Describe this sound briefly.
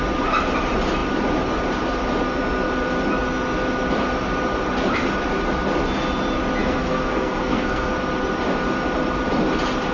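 JR Kyushu 713 series AC electric multiple unit running at a steady speed, heard from inside the car: an even rumble of wheels on track with a constant hum of several steady tones from the drive equipment, and a few light clicks now and then.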